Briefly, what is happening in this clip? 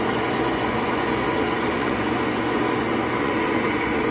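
Bizon Z056 combine harvester's engine and threshing machinery running at steady working speed while cutting grain: a loud, even drone with several held tones.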